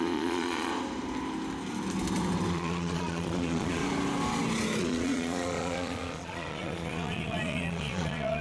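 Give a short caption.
A pack of street stock race cars' engines revving hard on a short oval, pitch climbing on acceleration and dropping as they lift for the turns.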